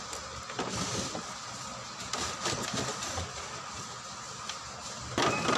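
Plastic back cover of a CRT television being handled: light clicks and taps, then a few louder knocks near the end, over steady background noise with a faint whine.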